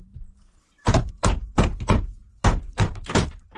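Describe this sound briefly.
Repeated knocks and thunks of hand tools striking wooden boat trim, in quick runs of blows with short pauses between them, as the trim is knocked loose.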